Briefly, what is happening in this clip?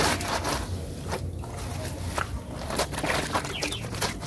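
Wet clothes being scrubbed and handled in a concrete laundry tub: irregular rubbing of soaked fabric with small splashes of water.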